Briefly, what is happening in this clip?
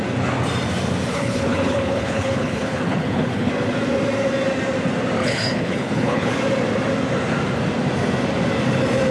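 Double-stack intermodal freight cars rolling past at close range: a steady rumble of steel wheels on rail with clickety-clack from the rail joints.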